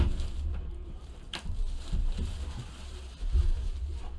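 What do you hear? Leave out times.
Plastic shrink wrap being torn and crinkled off a Panini Flawless card box, with rubbing and a scattering of sharp clicks and knocks as the box is handled and set down.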